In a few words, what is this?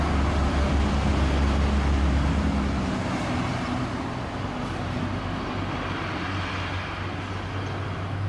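vehicle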